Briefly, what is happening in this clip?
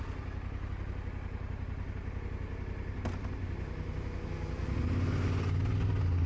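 Yamaha Ténéré 700 parallel-twin motorcycle engine under way off-road.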